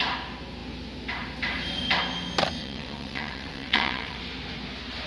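Workshop noise in a rolling-shutter factory: irregular short bursts of metalwork and tool noise about every second, with one sharp knock about halfway through, over a steady low machinery hum.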